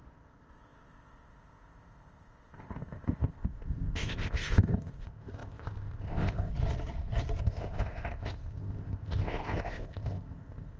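Handling noise from a GoPro being set down among dry reeds: rustling and scraping against the camera in loud, irregular bursts from about four to ten seconds in, and one more short knock near the end.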